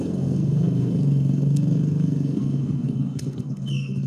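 Low rumble of a motor vehicle engine, swelling to its loudest in the middle and easing off again.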